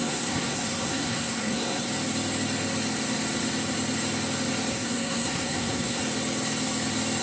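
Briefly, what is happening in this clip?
10 HP cattle feed and wheat grinder machine running, grinding wheat fed from its hopper: a loud, steady grinding noise over the machine's hum.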